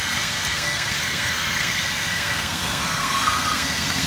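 Steady low rumble of background noise, with faint thin high tones over it.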